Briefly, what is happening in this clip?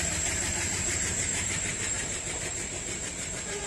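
Passenger train running through a station at speed.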